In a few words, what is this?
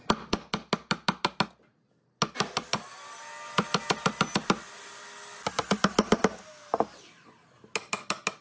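knocking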